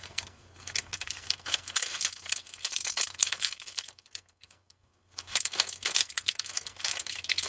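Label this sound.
card pack wrapper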